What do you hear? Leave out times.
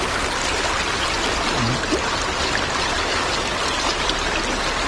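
River current rushing and rippling over rocks, a steady noise of flowing water.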